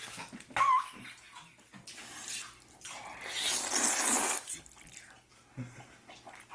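A person slurping up a forkful of spicy noodles in one long, loud slurp about three seconds in, with small wet mouth and chewing noises around it.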